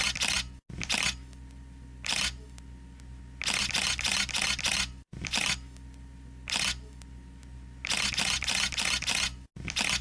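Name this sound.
camera shutter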